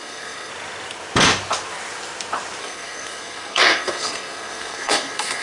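Three sharp knocks of hard objects handled on a workbench, about one and a half seconds in, just under four seconds in and about five seconds in, the middle one loudest, with a few faint ticks between.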